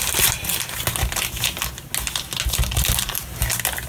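Clear plastic bag crinkling and rustling as it is handled and opened to slide out a photo-etch sheet, in a string of irregular crackles.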